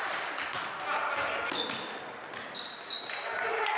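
Gym noise during a youth basketball game: a basketball bouncing on a hardwood floor over a steady din of crowd and player voices, with a few brief high squeaks, the kind that sneakers make, in the middle.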